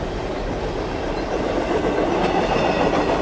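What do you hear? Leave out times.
Union Pacific intermodal freight train's loaded container well cars rolling past, steel wheels clattering over the rail in a steady clickety-clack.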